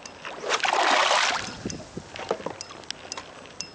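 A brief splash of water against the side of a small boat's hull, about a second in, followed by a few small clicks and knocks.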